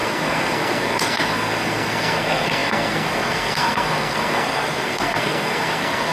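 Front-panel keypad buttons of a TC55V CNC controller clicking as they are pressed and released, about four sharp double clicks a second or so apart, over a faint steady hiss.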